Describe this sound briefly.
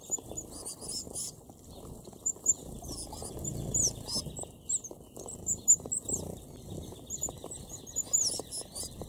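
A flock of red-browed finches feeding: many short, high-pitched contact calls throughout, with frequent brief wing flutters and pecking and rustling in seed husks. A steady high buzz runs underneath.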